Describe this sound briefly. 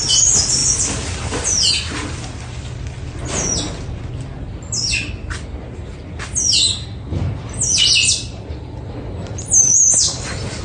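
Small birds chirping.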